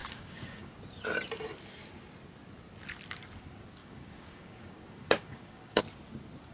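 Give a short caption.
Metal spoon and ladle clinking and scraping on stainless steel plates as chicken curry is served onto rice. There are a handful of separate sharp clinks, with softer scrapes between them.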